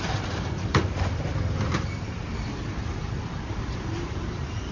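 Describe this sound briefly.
Steady low rumble of street traffic.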